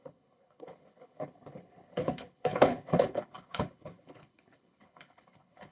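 12 V 7 Ah sealed lead-acid batteries being slid into the battery compartment of an Eaton 5E UPS: a run of knocks, clicks and scraping of the battery cases against the housing, loudest about two to four seconds in, then a few lighter taps as they are pushed home.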